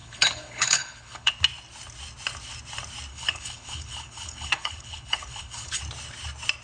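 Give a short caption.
Wooden rolling pin rolling out a potato-stuffed paratha dough on a tabletop: a steady low rubbing rumble with scattered light knocks as the pin is worked back and forth.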